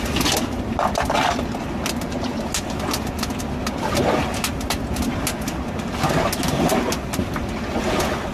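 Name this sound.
campfire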